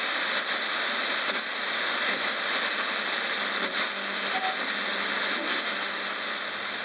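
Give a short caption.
Radio static hissing steadily from a tabletop radio's speaker as its tuning dial is swept slowly by hand between stations.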